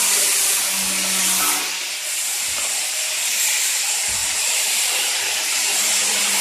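Steady hiss of background noise, with a low hum that comes and goes and a soft thump about four seconds in.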